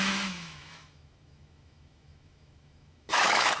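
Car engine accelerating away, its pitch rising and then fading out about a second in. About three seconds in there is a short loud rush of noise lasting half a second.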